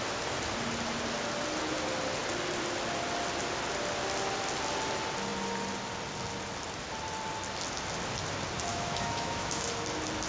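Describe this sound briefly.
Steady rain falling on a wet wooden boardwalk.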